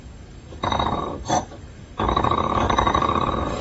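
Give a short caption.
Carburetor body rocked by a finger on a granite surface plate, its flange chattering against the plate in rapid ticks, in several spells with short pauses. The rocking shows that the flange is warped.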